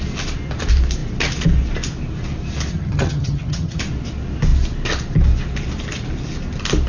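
Trading cards being handled and slid into clear plastic sleeves: light rustling and clicking of card and plastic, with a few soft thumps as cards are set down on the table.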